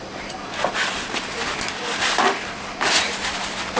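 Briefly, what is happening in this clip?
Rustling and light handling noises of plastic wrapping and kitchen things being moved on a counter, in short irregular bursts with a couple of sharp clicks.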